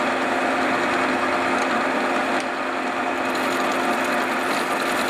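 Vertical milling machine running steadily, with several constant hum tones from its motor and gearing, as its face cutter skims the top face of a steam cylinder casting.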